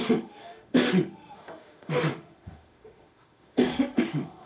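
A person close to the microphone coughing: about seven loud, short coughs in short runs.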